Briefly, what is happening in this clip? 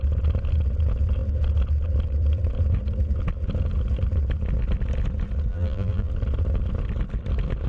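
Mountain bike riding fast on a dirt forest track, recorded by a camera on the bike: steady wind rumble on the microphone with tyre noise and frequent small rattles from the bike jolting over the ground.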